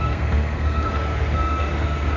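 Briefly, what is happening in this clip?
A construction vehicle's reversing alarm beeping over a steady low rumble of site machinery.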